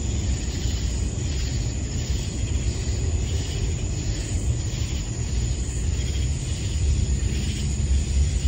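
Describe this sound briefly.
Chorus of night insects: a steady high trill with pulsing chirps, over a low rumble.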